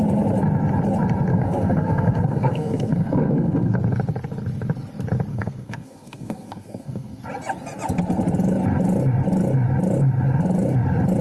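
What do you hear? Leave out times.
Honda CRF250 Rally's single-cylinder four-stroke engine running steadily at idle.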